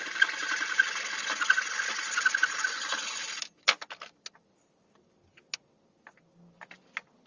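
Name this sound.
hand saw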